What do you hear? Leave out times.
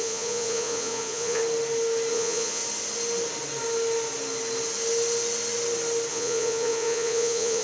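Vacuum cleaner switched on.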